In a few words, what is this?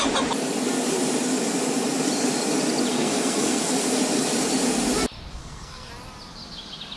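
ladle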